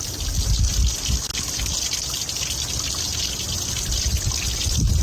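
Small stream trickling as a steady hiss of running water, with a few low thumps.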